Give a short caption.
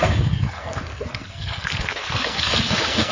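Shallow paddy water splashing and sloshing irregularly as hands and bamboo polo plunge-basket fish traps are thrust down into it.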